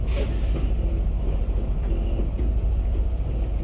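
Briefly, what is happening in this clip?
Semi-truck diesel engine running at low speed while the tractor reverses a 53-foot container trailer, a steady heavy rumble.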